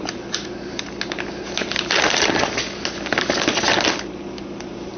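Clear zip-top plastic bag being pulled open and handled, crinkling, with scattered light clicks at first. The crinkling is densest and loudest for about two seconds, starting about two seconds in.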